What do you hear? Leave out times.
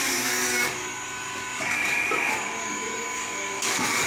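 Truck tyre-changing machine running in spells, its motor noise starting and stopping over a steady electric hum.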